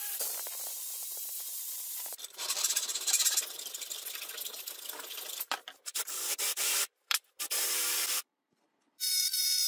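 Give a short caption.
A run of metalworking sounds on a metal knife piece. First an angle grinder cuts into it with a hissing grind. After a short break an electric drill bores through it with a steady whine.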